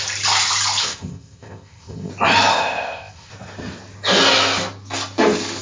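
Tap running while water is splashed onto the face at a bathroom sink, stopping about half a second in. Then a towel is rubbed over the face in a few short bursts.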